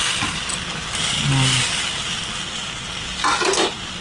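Hot escabeche sauce cooking in a stainless steel pan as fried tilapia are laid into it with a metal spatula. The spatula clicks against the pan a few times about three and a half seconds in.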